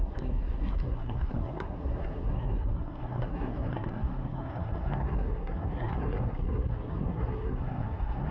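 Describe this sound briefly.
Wind rushing over an action camera's microphone on a mountain bike riding fast down a dirt trail, mixed with the clatter and rattle of the bike over rough ground.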